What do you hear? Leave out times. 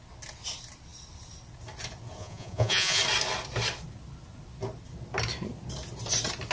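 Precision screwdriver backing out small screws from a bracket inside a laptop: faint scattered clicks and scrapes of the bit and hand against metal.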